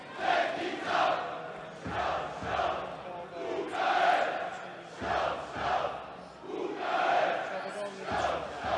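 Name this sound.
crowd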